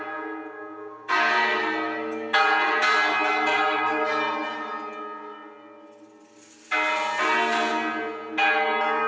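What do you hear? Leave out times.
Church tower bells swinging full circle in a Spanish-style volteo, their clappers striking repeatedly with long ringing decay.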